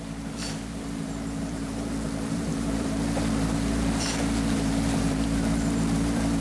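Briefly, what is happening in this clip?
Outboard motor of a coaching launch running steadily as it keeps pace alongside a rowing eight.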